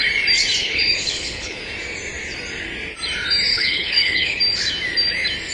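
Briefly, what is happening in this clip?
Birdsong ambience.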